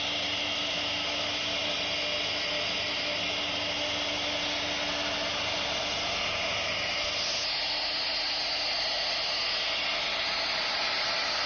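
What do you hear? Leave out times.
CNC router spindle running steadily with a fine bit carving a relief pattern into a wooden panel: a constant high whine over cutting noise.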